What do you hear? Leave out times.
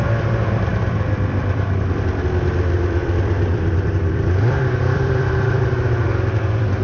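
Ski-Doo Summit 800's two-stroke twin engine running under way, its pitch rising and falling with the throttle.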